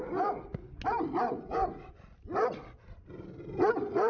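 Dog barking repeatedly, about eight short barks, some in quick pairs with brief pauses between.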